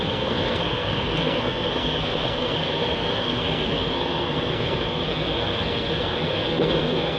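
Steady running noise of a Dutch NS Mat'64 electric multiple unit travelling through a rail tunnel, heard from on board the train, with a steady hiss-like band high in the sound. One short, louder knock about seven seconds in.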